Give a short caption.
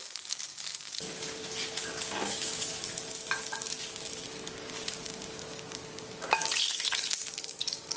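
Chicken pieces sizzling and crackling as they fry in oil in a nonstick pan.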